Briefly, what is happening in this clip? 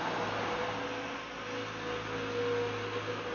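John Deere skid steer loader's engine running steadily, with a steady whine over the engine hum.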